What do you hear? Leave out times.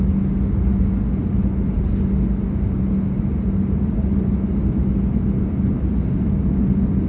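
Cabin noise of an airliner taxiing with its jet engines at idle: a steady low rumble with a constant hum, and a few faint ticks.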